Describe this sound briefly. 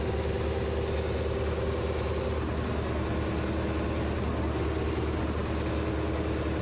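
Ursus tractor's diesel engine working steadily under load, heard from the driver's cab while pulling through the field.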